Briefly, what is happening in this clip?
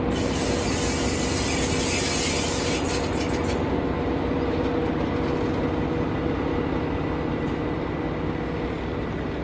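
SM42 diesel shunting locomotive hauling loaded hopper wagons at walking pace, its engine droning steadily along with the rumble of the wagons' wheels on the rails, growing fainter as the train moves away.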